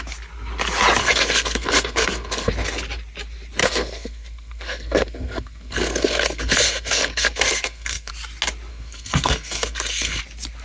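Scissors cutting through a glued paper collage sheet: an irregular run of snips with paper rustling and scraping, and a couple of sharper clicks near the end.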